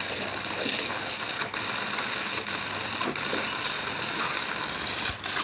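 Garden hose water spraying steadily while a puppy bites and laps at the stream, with a few scattered wet clicks and snaps.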